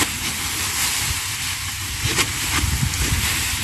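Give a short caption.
Rice stalks being cut by hand with a sickle: scattered crisp snaps over a steady rustling hiss of the dry paddy.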